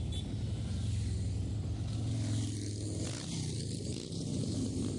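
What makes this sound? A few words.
motorcycle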